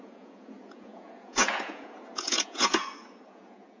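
A single shot from a Weihrauch HW100 .22 PCP air rifle, a sharp crack about one and a half seconds in, followed about a second later by two quick mechanical clacks as the side-lever is worked to load the next pellet.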